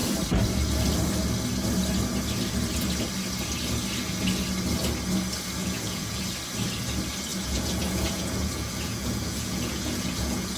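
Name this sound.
water tap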